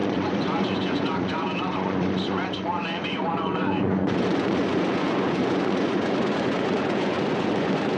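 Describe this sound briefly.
Steady, loud drone of B-17 Flying Fortress engines, heard continuously with no let-up, with indistinct voices faintly under it at times.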